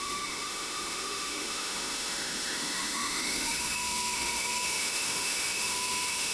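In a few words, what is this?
RC helicopter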